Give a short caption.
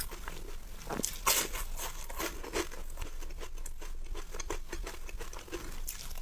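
Close-miked crunching and chewing of crisp layered wafer bars, a continuous crackle with several sharper crunches of fresh bites spread through.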